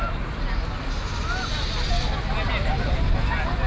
Wai Tan, Huangpu District - walk
Many tourists coming and going, The Bund (Wai Tan), Ship in the river, Binaural recording, Zoom H6+ Soundman OKM II
Huangpu, Shanghai, China, 25 November 2013